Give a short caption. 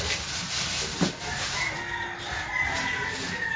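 A rooster crowing in long, drawn-out calls, with a couple of short light knocks in between.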